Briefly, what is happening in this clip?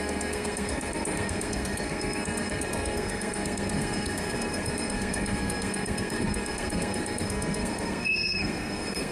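Sensa Core ST-200 Plus electrolyte analyzer running steadily, its pump ticking faintly and quickly as it aspirates daily cleaning solution.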